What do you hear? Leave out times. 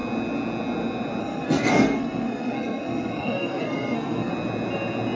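Meitetsu electric commuter train standing at the platform, its onboard equipment humming steadily.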